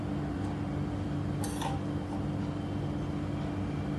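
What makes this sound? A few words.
spoon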